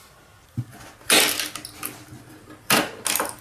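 Wooden pieces knocking as they are handled: one sharp knock about a second in, then two lighter ones near the end.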